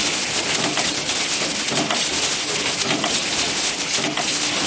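Power punch press stamping cabinet-hinge arms in its die, with a sharp knock at each stroke about once a second, over steady machine noise.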